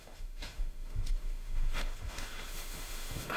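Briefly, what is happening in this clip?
A room door being pushed shut.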